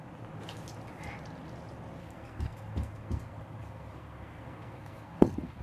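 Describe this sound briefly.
Soft thumps and knocks from a plastic hula hoop being handled on a carpeted floor.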